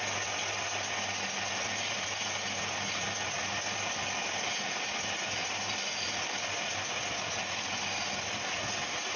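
Wood lathe running with a steady motor hum while a hand-held turning chisel cuts a spinning wooden spindle, giving an even, continuous scraping hiss.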